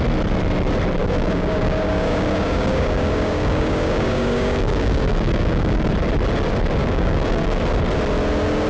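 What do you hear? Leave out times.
Onboard sound of an Oreca FLM09 Le Mans prototype's GM V8 engine at racing speed, very loud, its pitch climbing through the revs and dropping at each gear change several times, under heavy wind and road noise.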